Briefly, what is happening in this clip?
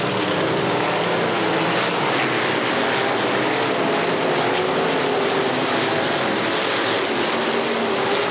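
Several dirt late model race cars' V8 engines running at racing speed on a dirt oval, their overlapping pitches sliding down and back up again and again as the cars lap.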